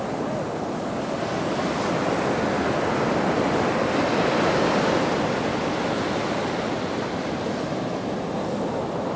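Steady rushing noise of waves and wind, swelling a little around the middle.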